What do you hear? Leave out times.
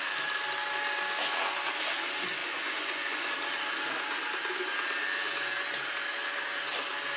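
Kitfort KT-533 robot vacuum running on a wooden tabletop in wet-mopping mode: a steady whir of its motor and brushes, with a few sharp clicks.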